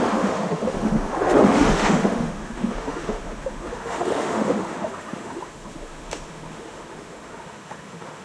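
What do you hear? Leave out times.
Someone wading through a shallow stream, water sloshing around the legs in a surge with each stride. The strides come in runs with quieter pauses between, over the steady rush of the stream.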